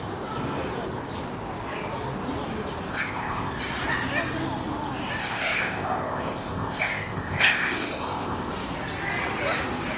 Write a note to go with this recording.
Lisbon zoo ambiance, people, animals, birds